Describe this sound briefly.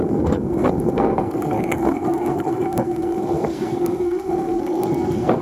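TerraTrike recumbent trike rolling along pavement, with wind rumble on the low-mounted microphone and tyre noise from the road surface.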